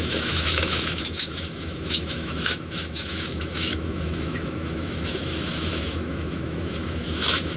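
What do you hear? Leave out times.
Cardboard shipping box being torn open.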